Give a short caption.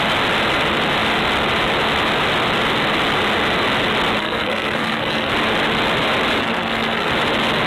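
Motor and propeller of a radio-controlled scale model PZL-104 Wilga running steadily, heard through a cheap onboard camera's microphone as a loud rushing noise with a faint steady hum.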